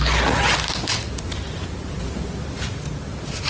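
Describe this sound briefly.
A picture-book page being turned by hand.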